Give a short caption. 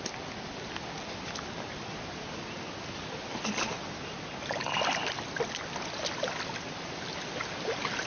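Steady rush of flowing water.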